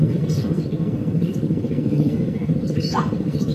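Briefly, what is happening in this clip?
A steady low hum, like a motor running, with short bird chirps over it now and then.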